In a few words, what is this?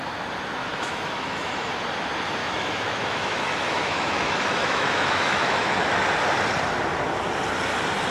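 road traffic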